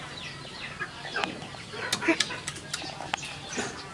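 Chickens clucking and calling in a string of short, quickly falling calls, with a few sharp clicks among them.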